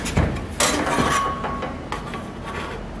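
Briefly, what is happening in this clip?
Steel rules and measuring tools being handled on a wooden workbench: several light knocks and clinks, with sliding and rubbing between them.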